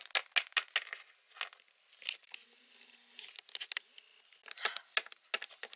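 Irregular clicks and light taps from plastic toy figurines being handled and moved about by hand close to the microphone.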